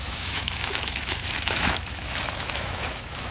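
Black plastic trash bag crinkling and crackling as it is handled, in irregular bursts of rustle that are busiest in the first half, over a steady low rumble.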